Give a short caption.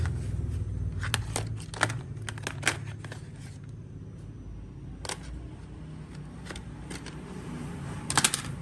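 Broken smartphones clacking and scraping against one another and a plastic crate as a hand rummages through the pile, in irregular clusters of clicks.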